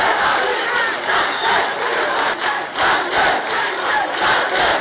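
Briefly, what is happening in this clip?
Loud crowd of protesters, many voices shouting at once.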